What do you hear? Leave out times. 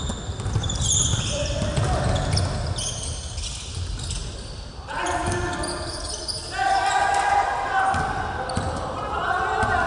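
A basketball bouncing on a hardwood gym floor as it is dribbled during play, with players' voices calling out across the court.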